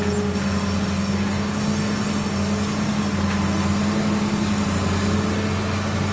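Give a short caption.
Hitachi Zaxis 200 crawler excavator's diesel engine running steadily with a deep hum, working under load as the boom lifts and the machine swings its loaded bucket.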